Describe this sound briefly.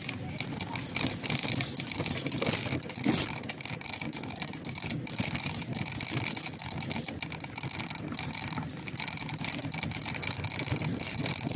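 Footsteps crunching and rustling through dry fallen leaves on a dirt path, over a steady low rumble in the background.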